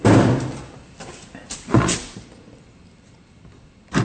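Three bouts of metal knocking and clatter as an aluminum small-engine cylinder head is picked up and handled on a workbench, with pliers knocking against it.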